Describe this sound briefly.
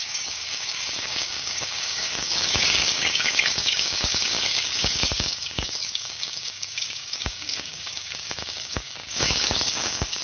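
Boiled baby potatoes frying in hot mustard oil in a steel kadai: a loud sizzle starts suddenly as the first potato drops in and carries on, with occasional knocks against the pan.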